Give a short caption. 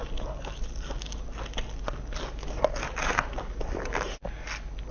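Close-miked biting and chewing of a crumb-coated fried bun, its crisp crust crunching between the teeth.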